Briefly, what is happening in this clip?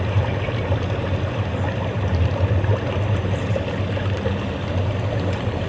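Steady rushing of running water, even and unbroken, with faint brief high chirps now and then.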